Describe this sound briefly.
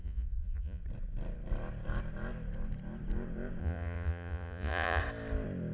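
Can-Am Renegade quad's V-twin engine revving hard under load as it churns through deep swamp water.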